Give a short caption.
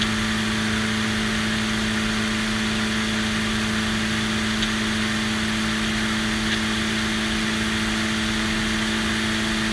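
Light biplane's engine and propeller running at a steady cruise, one unchanging hum, under the rush of slipstream over a wing-mounted microphone.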